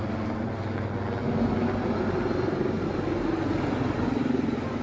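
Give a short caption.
Display helicopters flying over in formation.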